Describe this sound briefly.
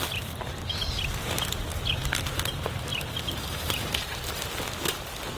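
A small bird chirping over and over in short, high, hooked notes.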